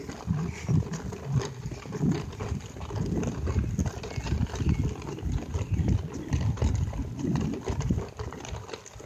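A puppy making faint, irregular small sounds.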